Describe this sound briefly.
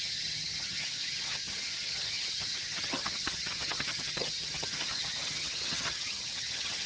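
Cling film crinkling and rustling around a large raw meat patty as gloved hands slap and press it into shape.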